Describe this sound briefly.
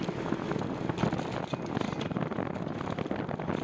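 Wind rushing over the microphone of a cyclist riding along, a steady noisy rush with many small crackles, mixed with road noise.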